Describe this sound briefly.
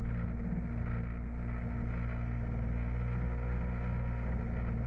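Yamaha WaveRunner jet ski engine running hard at speed, with water and wind rushing past.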